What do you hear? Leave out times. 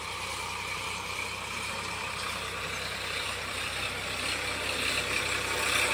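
Sonalika 745 tractor's three-cylinder diesel engine running steadily under load while pulling a disc harrow through ploughed soil.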